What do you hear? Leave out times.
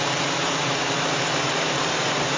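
Steady whir of a MikroKopter Koax-Quadro X8 multicopter's eight electric motors and propellers, heard close up from the camera it carries.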